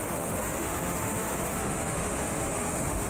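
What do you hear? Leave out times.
Steady wind through the trees and buffeting the microphone, with a continuous high-pitched drone of grass insects over it.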